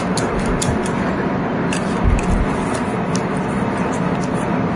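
Garlic cloves being grated on a flat stainless-steel hand grater: faint, irregular short scraping clicks, with a soft low thump about two seconds in.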